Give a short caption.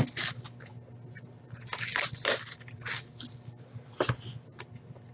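Plastic shrink wrap crinkling and tearing as a sealed box of trading cards is unwrapped, with irregular clicks and taps of cardboard and card packs being handled. A steady low hum runs underneath.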